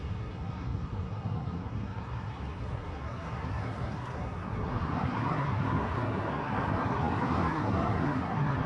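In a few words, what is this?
propeller airplane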